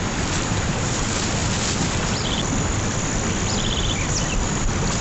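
Insect chirps: two short, rapidly pulsed high chirps, about two and three and a half seconds in, over a steady outdoor background hiss.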